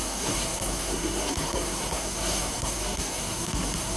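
Stylus tip tapping and clicking on a tablet's glass screen during handwriting: about a dozen faint, irregular clicks over a low steady hum.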